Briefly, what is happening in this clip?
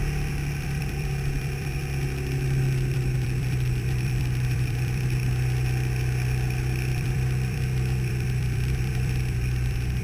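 Motorcycle engine running steadily at cruising speed along a winding road. Its note shifts in pitch a few times as the throttle or gear changes.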